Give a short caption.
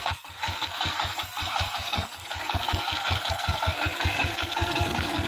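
Single-cylinder diesel engine of a hand-cranked power tiller running with a steady, rapid knocking beat.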